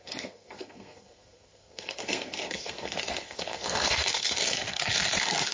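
Plastic wrapping crinkling and tearing as it is handled. It starts after a near-silent pause about one and a half seconds in and gets louder toward the end.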